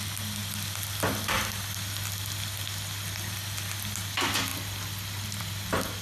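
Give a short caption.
Potato slices frying in olive oil in a cast-iron skillet: a steady sizzle, broken by about five short, sharp pops.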